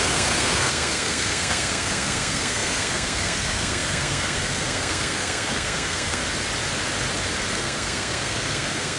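Steady hiss of rain falling on the forest, dropping a little in level about a second in.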